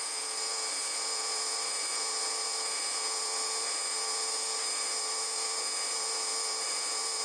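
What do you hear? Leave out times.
AC TIG welding arc on aluminum from an HTP Invertig 221 set to 90 Hz AC frequency: a steady, high-pitched electric buzz that holds one pitch for the whole bead.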